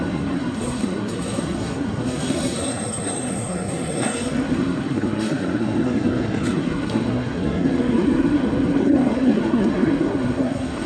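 Tatra KT4 articulated tram rolling past with a steady low rumble, its steel wheels squealing thinly and high on the rails in the first half, then a lower squeal and a few sharp clicks around the middle.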